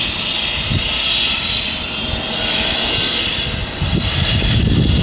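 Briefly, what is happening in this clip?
Eurocopter EC135 T2+ (Airbus H135) twin-turbine helicopter running with its rotor turning on the pad, a high turbine whine over the rotor.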